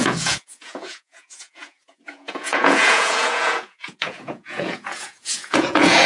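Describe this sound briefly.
Plywood panels being handled on a wooden workbench: several spells of rubbing and scraping with knocks as a board is lifted, turned and slid across the bench top.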